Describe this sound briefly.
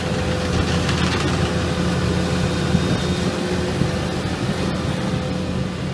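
ERO self-propelled grape harvester running with a steady engine drone.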